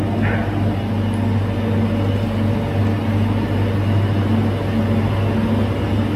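Steady low electrical hum with an even, unchanging pitch, from the refrigerated glass pastry display counters of a bakery.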